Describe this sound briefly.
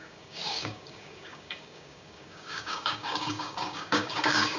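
Kitchen knife chopping through a silver catfish onto a plastic cutting board.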